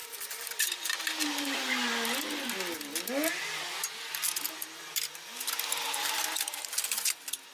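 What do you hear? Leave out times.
Scattered clicks, light rattles and rubbing as gloved hands work the electric cooling fan loose from beside the radiator of a Jeep Cherokee XJ, with a faint wavering tone underneath.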